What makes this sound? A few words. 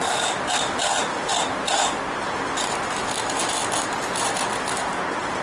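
wooden template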